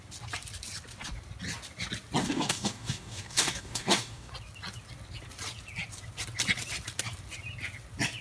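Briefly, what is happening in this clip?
Small terrier-type dog pouncing on and chewing dry fallen leaves: irregular sharp crackles and rustles of the leaves, with the dog's own sounds among them.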